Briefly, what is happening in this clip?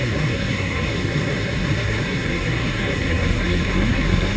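Turner T-40 light aircraft's piston engine and propeller droning steadily in flight, heard from inside the small cockpit with wind noise.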